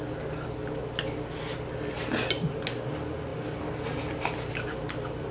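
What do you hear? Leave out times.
Close-miked chewing and mouth smacking as someone eats pork neck bones with pinto beans and rice by hand, with scattered small clicks, over a faint steady hum.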